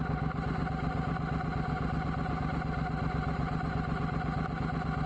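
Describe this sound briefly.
Triumph Speedmaster motorcycle's parallel-twin engine idling steadily while the bike stands still.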